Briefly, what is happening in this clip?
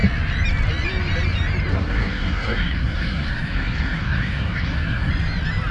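A large flock of gulls calling over one another, with many short squawks and cries overlapping continuously.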